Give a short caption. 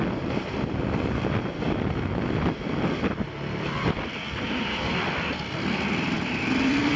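A KTM two-stroke enduro motorcycle riding down a dirt trail.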